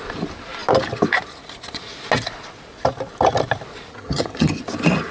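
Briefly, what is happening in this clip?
Hatchet splitting dry kindling: a quick run of sharp chops and cracking wood.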